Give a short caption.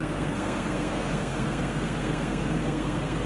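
Truck-mounted street sweeper on a Mercedes Arocs 1833 chassis at work: its engine and suction system run with a steady whine, while the rotating brushes scrub the paving and the water jets hiss.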